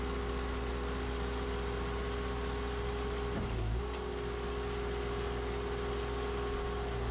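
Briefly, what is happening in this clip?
Caterpillar 242B skid-steer loader's diesel engine running steadily as the machine drives and turns. Its pitch shifts several times.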